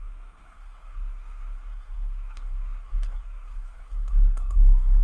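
Computer keyboard typing: a few scattered keystrokes, then a short run of them about four seconds in, over a low rumble that swells near the end.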